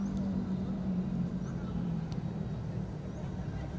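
Open-air sound of a football match in a nearly empty stadium: distant players' voices calling over a steady low rumble, with a few faint high chirps about a second apart.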